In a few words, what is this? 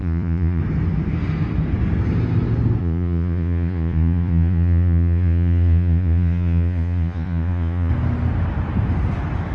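car engine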